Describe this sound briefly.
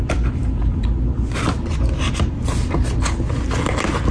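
Paper banknotes and cash envelopes being handled.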